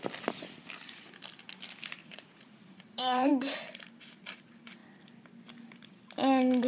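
Crinkly yellow foil blind-bag wrapper being handled and opened by hand to get at a small plastic toy figure, giving irregular crackles, strongest near the start.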